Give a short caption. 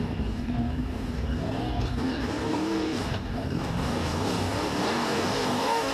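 Dirt-track race car engine heard from inside the car at racing speed, its pitch rising and falling as it revs.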